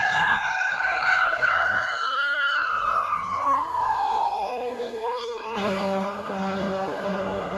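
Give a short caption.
Fire engine sirens wailing, several rising and falling tones overlapping.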